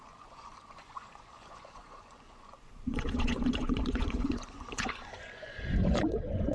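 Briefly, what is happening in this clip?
Water sloshing and splashing against a camera at a boat's waterline as a hull-cleaning tool is pushed along the hull.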